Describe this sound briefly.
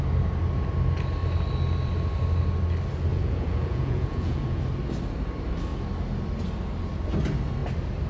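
Steady low rumble of distant city traffic.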